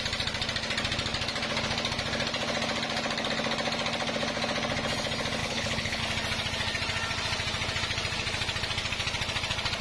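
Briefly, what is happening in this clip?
Vertical band sawmill running steadily, its blade ripping lengthwise through a log, over a constant hum.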